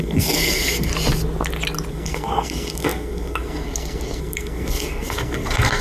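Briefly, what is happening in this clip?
A person chewing a big mouthful of cheesy lasagna close to the microphone, with wet mouth smacks and small clicks throughout.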